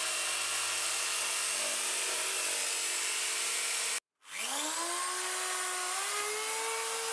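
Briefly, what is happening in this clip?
Electric jigsaw cutting a curved piece of thin wood.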